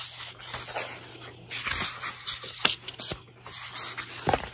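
Book pages being turned and handled: soft paper rustling with light taps and clicks.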